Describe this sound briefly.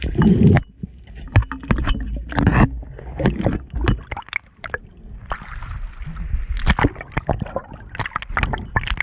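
Underwater sound picked up through a camera housing: water rushing and gurgling past the camera.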